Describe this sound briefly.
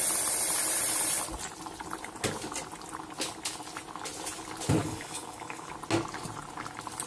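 Thick tomato and meat sauce with pasta simmering in a pan, bubbles bursting in irregular pops.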